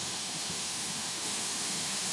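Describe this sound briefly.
Harz narrow-gauge Mallet steam locomotive passing close by with its cylinder drain cocks open: a steady hiss of steam that grows louder as it approaches.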